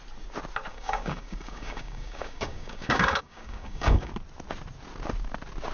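Footsteps in snow and the handling of gear being loaded into a car boot, with many small knocks and two louder knocks about three and four seconds in as things go into the boot.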